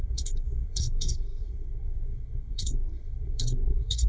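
Computer mouse left button clicking: about eight short, sharp clicks, several in quick pairs like double clicks, over a faint low hum.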